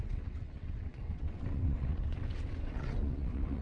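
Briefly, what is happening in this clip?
Mountain bike rolling fast down a dirt singletrack, with wind rushing over the microphone and the bike rattling, plus a few sharper knocks over bumps.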